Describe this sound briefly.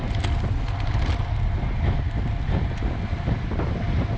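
Wind buffeting the microphone of a camera on a moving racing bicycle: a heavy, steady rumble, with a faint steady hum and scattered rattling clicks from the bike over the road surface.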